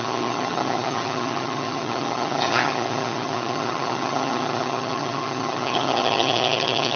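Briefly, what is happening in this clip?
Milling machine running with a steady hum, with a few light clicks.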